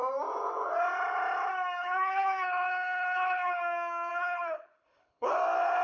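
A husky howling: one long howl that rises at the start, then holds a steady pitch for about four and a half seconds. After a short breath a second howl begins near the end.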